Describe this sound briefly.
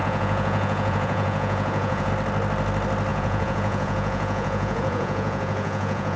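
An engine running steadily at idle: an even, unchanging low hum with a faint steady tone above it.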